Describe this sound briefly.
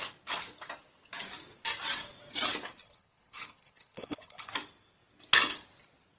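Ladle stirring watery curry gravy in a metal pan: irregular scrapes and knocks of the ladle against the pan.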